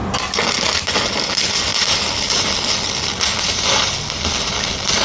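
Stick-welding arc crackling irregularly as a tack weld is struck on preheated cast iron with a coated electrode at about 80 amps; the crackle starts about half a second in.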